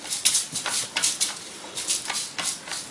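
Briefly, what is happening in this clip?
A kitten batting at a plastic track toy with a fluffy mouse on a spring wire, making faint, irregular clicks and taps that come in quick flurries.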